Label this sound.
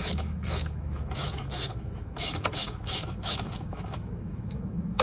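ratchet wrench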